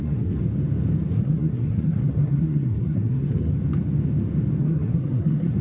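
Cabin noise of a Boeing 737-800 in climb after takeoff: a steady low rumble of its CFM56-7B engines and rushing air, heard from inside the cabin. A faint tick about three and a half seconds in.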